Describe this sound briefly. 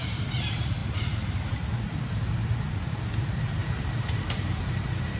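A steady, high-pitched insect drone, likely cicadas or crickets, over a steady low rumble.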